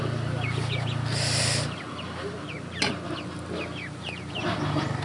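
Birds chirping in the background, short falling calls repeated again and again, over a steady low hum that stops about two seconds in and comes back near the end.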